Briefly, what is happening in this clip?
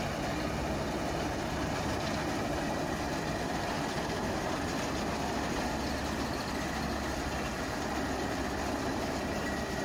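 Bomag roller compactor's diesel engine running steadily, with a strong low hum and no change in pitch.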